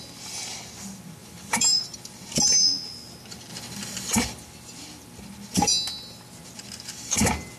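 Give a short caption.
Light, sharp metallic clinks and clicks, about a dozen at uneven intervals, from metal parts being handled and fitted on a chainsaw powerhead during assembly.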